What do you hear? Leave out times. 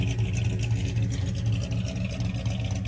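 Ford V8 running steadily at a raised fast idle of about 750 RPM, set high to keep the water pump circulating flush water through the cooling system.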